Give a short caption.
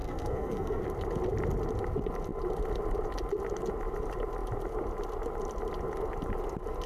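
Steady, muffled underwater noise picked up by a camera held underwater in a waterproof housing, low and even, with a faint steady hum above it.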